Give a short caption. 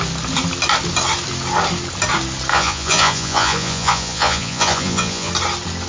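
Saba banana halves deep-frying in oil and caramelizing sugar in a cast-iron pan, sizzling steadily.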